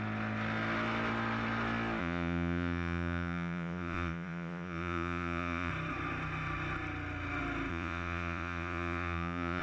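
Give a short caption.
KTM 1190 Adventure S's V-twin engine heard up close from the bike, its note rising on acceleration and falling off as the throttle closes or a gear changes, several times over.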